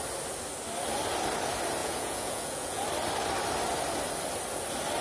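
Wolverson Air Rower's fan flywheel whooshing as it is rowed, the rush of air swelling with each drive stroke about every two seconds.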